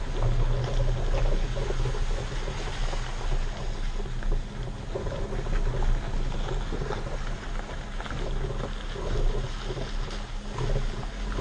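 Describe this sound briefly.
Off-road Jeep Wrangler on mud-terrain tyres crawling along a dirt trail.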